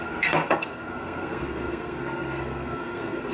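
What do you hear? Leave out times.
Pan-frying a chive and seafood pancake in a nonstick wok.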